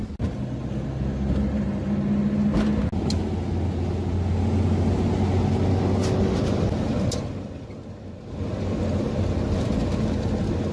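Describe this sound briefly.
A road vehicle driving, heard from on board: a steady engine hum with road noise.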